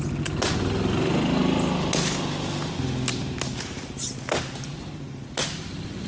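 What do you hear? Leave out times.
Hatchet chopping limbs off a felled tree's trunk: about nine sharp, irregularly spaced wooden strikes, some in quick pairs.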